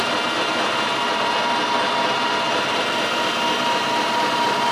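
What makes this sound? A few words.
metal lathe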